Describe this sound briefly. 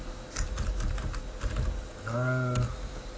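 Computer keyboard typing: a few scattered keystrokes.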